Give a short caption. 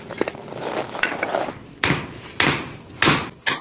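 Hammer blows on wooden form boards and stakes, many separate strikes in quick runs, broken by a few short bursts of a cordless drill driving screws.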